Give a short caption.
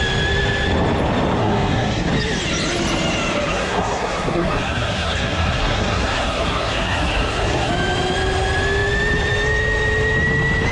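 Go-kart's motor heard from on board.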